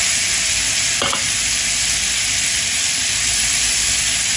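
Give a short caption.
Pork ribs and diced bacon sizzling steadily as they sear in a frying pan.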